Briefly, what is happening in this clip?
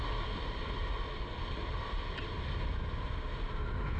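Wind rushing over a body-mounted camera's microphone during a parachute canopy descent.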